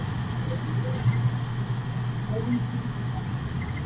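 Low steady hum of room tone, with a few faint, brief high squeaks.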